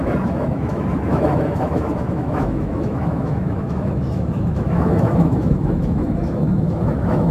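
Military jet flying overhead, a steady roar of engine noise that swells slightly about four and a half seconds in.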